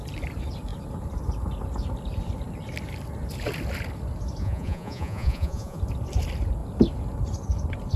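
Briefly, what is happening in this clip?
Shallow water sloshing and splashing, with scattered small clicks over a steady low rumble.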